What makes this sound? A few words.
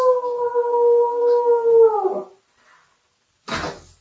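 human voice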